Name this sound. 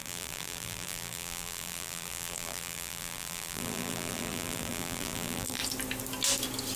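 frying food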